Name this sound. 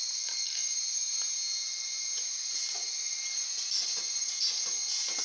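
boring machine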